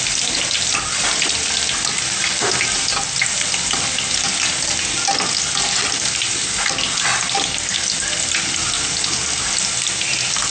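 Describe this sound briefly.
Batter-coated baby corn pieces deep-frying in hot oil in a kadai on their first fry: a steady sizzle with constant fine crackling pops.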